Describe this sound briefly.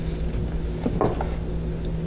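Small carving knife slicing into a block of jelutong: scattered short, crisp cuts and snicks as small chips come away, with no regular rhythm.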